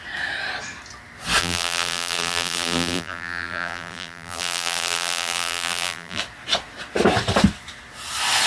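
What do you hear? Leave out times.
Hard breaths blown through a clear tube onto wet acrylic paint.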